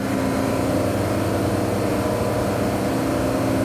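Steady drone of running machinery: a constant low hum with a few steady tones above it, unchanging in level.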